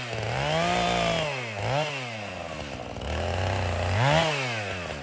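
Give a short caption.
Husqvarna chainsaw limbing a felled spruce, revving up and dropping back to idle again and again.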